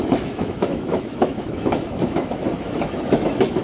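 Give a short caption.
Pakistan Railways passenger coach running at speed behind diesel locomotives, heard from an open coach door: the wheels clatter over the rail joints. A deep rumble swells and fades several times.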